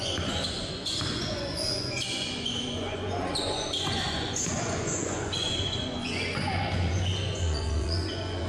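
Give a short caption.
Live game sound of indoor basketball in a large, echoing gym: a ball bouncing on the court amid players' indistinct shouts and the short sharp sounds of play.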